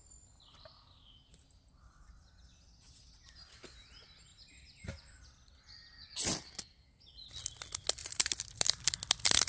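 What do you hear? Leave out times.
Small dry twigs snapping and crackling as they are broken and piled onto a pine-needle tinder bundle.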